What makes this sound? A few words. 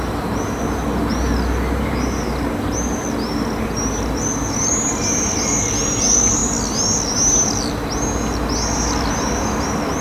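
bird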